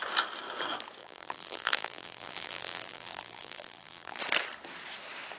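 Fishing rod and spinning reel handled just after a cast: a rustling burst near the start, then a few sharp clicks about one and a half seconds in and again near the end.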